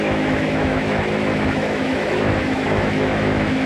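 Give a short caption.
Many machine guns on the firing line firing at once in sustained automatic fire, the shots running together into one loud, unbroken din with a steady buzzing tone in it.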